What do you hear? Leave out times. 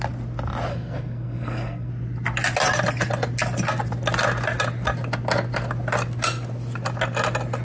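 Plastic wiring-harness connectors and a USB cable being handled and plugged in on a workbench.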